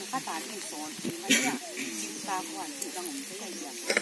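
Speech: a woman's voice talking, with hissing 's' sounds, in a language the recogniser does not follow.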